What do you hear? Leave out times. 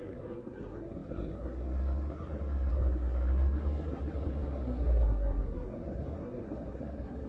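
Steady room hum carrying a constant mid-pitched tone.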